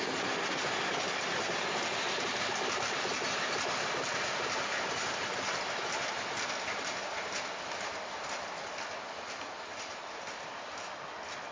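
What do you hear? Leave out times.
A long freight train of open-top gondola wagons rolling past, its wheels clattering over the rail joints with high wheel squeal now and then.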